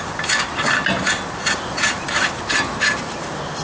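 A bolt being threaded by hand into a steel bracket under a truck: a run of small metallic clicks and scrapes that stops about two and a half seconds in.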